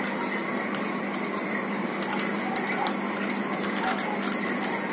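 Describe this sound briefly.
3x3 Rubik's cube turned by hand, its plastic layers clicking and clattering in quick, irregular turns over a steady background hum.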